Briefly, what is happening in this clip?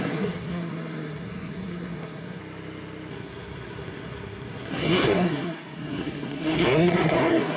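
Porsche 911 Targa flat-six breathing through an Akrapovic titanium slip-on exhaust in normal mode, heard from behind the tailpipes.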